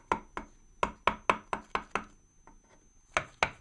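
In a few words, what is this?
carving gouge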